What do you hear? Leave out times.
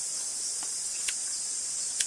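Steady high-pitched insect chorus droning without a break, with scattered short sharp clicks over it.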